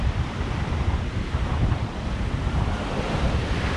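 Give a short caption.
Small waves washing up on a sandy shore, with wind buffeting the microphone in a steady, low rumble.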